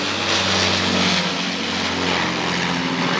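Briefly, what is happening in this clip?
Avro Lancaster bomber flying over with its four Rolls-Royce Merlin V12 piston engines running, a deep beating engine drone.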